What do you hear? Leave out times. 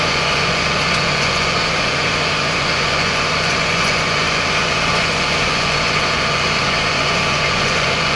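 ISEKI TJV tractor's diesel engine running steadily while the tractor tills with its rotary tiller, heard from inside the closed cab: an even drone with a constant low hum.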